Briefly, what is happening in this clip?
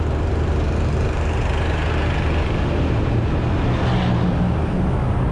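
Motorbike engine running steadily while riding, with wind and road noise.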